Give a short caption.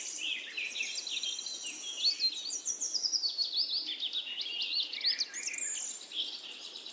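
Many small birds chirping and singing over one another in a dense, high-pitched chorus of quick calls and trills.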